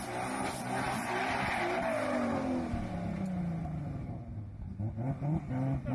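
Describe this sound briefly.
A car spinning donuts, its engine revving hard up and down while the tyres squeal continuously.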